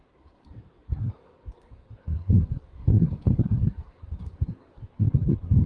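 Irregular low rumbling thuds close on the microphone, in clusters, with a few faint clicks.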